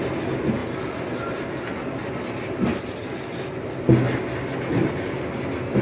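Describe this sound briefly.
Marker pen writing on a whiteboard: faint, irregular strokes and taps of the tip as words are written.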